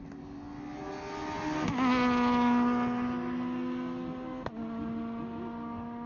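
Rally car racing past at speed: its engine grows loud as it closes in, drops in pitch as it passes about one and a half seconds in, then carries on steadily and fades as it pulls away. A single sharp crack about four and a half seconds in.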